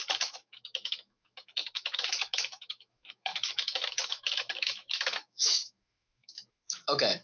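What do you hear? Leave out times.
Typing on a computer keyboard.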